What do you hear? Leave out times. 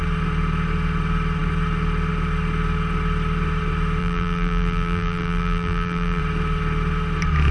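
Skid-steer loader's diesel engine running steadily, heard from the cab.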